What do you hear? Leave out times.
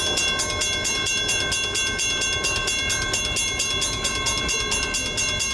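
Grade-crossing warning bell ringing in rapid, even strokes as the crossing signals flash. A train's air horn.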